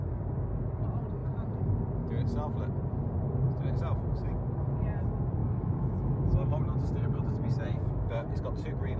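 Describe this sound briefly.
Steady road and tyre rumble inside the cabin of a Honda e electric car at speed on a dual carriageway, with no engine note.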